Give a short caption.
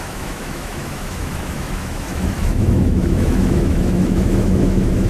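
Steady heavy rain with thunder.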